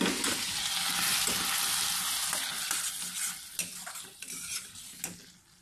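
Thick apple halwa of apple pulp, sugar and ghee bubbling and sizzling in a pan as it is stirred with a ladle, which knocks against the pan now and then. The sizzling dies away near the end.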